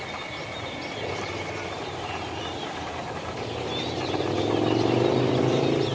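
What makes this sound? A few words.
birds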